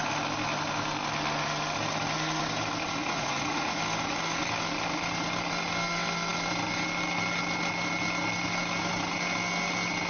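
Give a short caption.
Electric kitchen mixer grinder running steadily, its blade chopping moringa leaves in a stainless steel jar.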